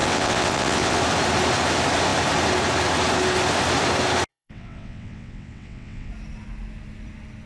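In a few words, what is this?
noise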